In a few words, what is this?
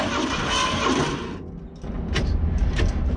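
engine cranking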